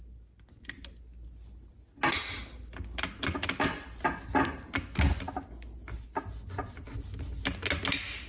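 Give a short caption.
Locking pliers clamped on a stuck pin inside a cast differential case, worked back and forth to pull it out.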